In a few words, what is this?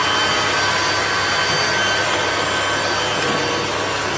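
robot vacuum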